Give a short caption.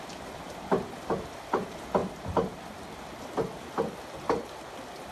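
Heavy rain falling steadily on a pond and a roof, an even hiss.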